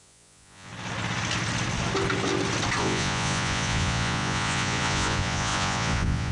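Outdoor field sound that starts about a second in: wind on the microphone over a steady low engine hum, with a few sharp clicks.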